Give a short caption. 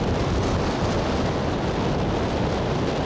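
Steady wind noise buffeting the camera microphone: a constant, loud rush without a break.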